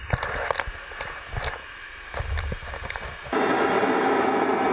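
Scattered knocks and low bumps for about three and a half seconds, then a vacuum running steadily as it sucks bees off a beekeeper's veiled helmet.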